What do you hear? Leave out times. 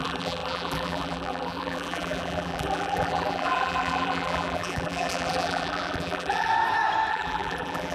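A volleyball being struck and bouncing on a hard sports-hall floor, with sharp knocks throughout and players' shouted calls echoing around the large hall.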